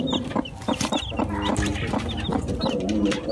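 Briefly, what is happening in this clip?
Newly hatched chicks peeping in rapid, high-pitched chirps, over a broody hen's even run of low clucks.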